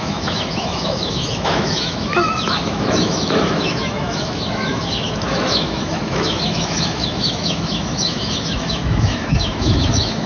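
Small birds chirping busily and continuously in short, high notes, with one sliding call about two seconds in. A few soft low thumps come about nine seconds in.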